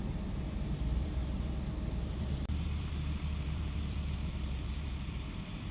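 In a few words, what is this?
machine gun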